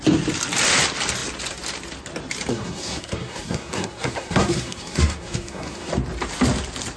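Plastic packaging wrapped around a ride-on toy car's body crinkling and rustling as it is handled in its cardboard box, with a sharp knock about a third of a second in and a few more bumps and rustles after.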